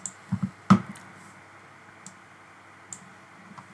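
Computer mouse clicking a handful of times at irregular intervals, the loudest click about a second in, with faint room tone between.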